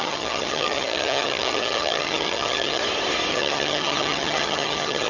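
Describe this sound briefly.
Escalator running with a steady mechanical hum, over the constant background noise of a large terminal hall.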